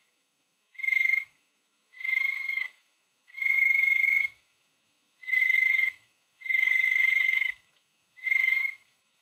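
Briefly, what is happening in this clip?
A woodpecker calling.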